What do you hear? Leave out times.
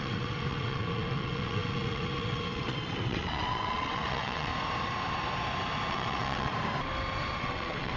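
M1 Assault Breacher Vehicle's gas turbine engine running with a steady high whine over a low rumble.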